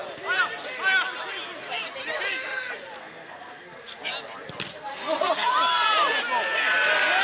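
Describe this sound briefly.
Football players and a small crowd shouting and cheering as a goal goes in.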